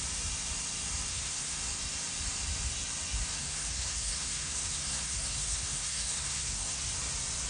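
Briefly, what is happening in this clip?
Sun Joe SPX3000 electric pressure washer running steadily, a low motor-and-pump hum under the loud hiss of the 15-degree nozzle's water jet striking a painted concrete step and stripping the paint off.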